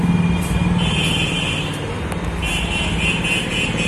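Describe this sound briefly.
Steady low mechanical hum of a running engine.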